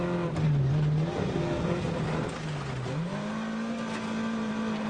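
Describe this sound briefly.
Rally car engines run hard at high revs, the engine note dropping and climbing back several times as the drivers lift off and accelerate again through the bends, with tyre noise on the snowy surface.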